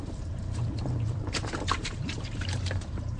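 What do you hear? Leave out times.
Wet shrimp cast net being gathered and lifted by hand to load it for a throw: scattered light clicks and dripping water from the mesh and its weighted edge, over a low steady hum.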